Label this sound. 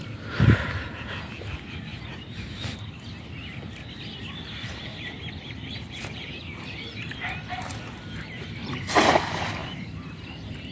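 cast net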